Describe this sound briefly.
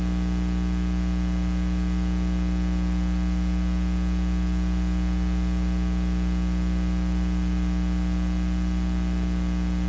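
Steady electrical hum with a layer of hiss, unchanging throughout: the noise floor of a silent archival film transfer, with no sound from the aircraft on screen.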